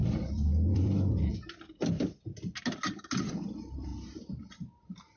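Vehicle cabin noise while driving slowly: a low rumble for about the first second and a half, then several sharp clicks over quieter road noise.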